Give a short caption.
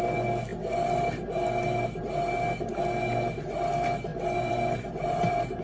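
Electrolux LT12F top-loading washing machine agitating a load in water.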